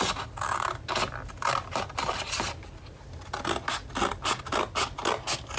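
Scissors cutting across a sheet of paper: a run of quick repeated snips, easing off briefly a little past halfway before resuming.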